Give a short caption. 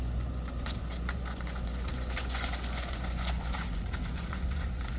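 Excavator engine running steadily while its hydraulic grab crushes and breaks demolition material.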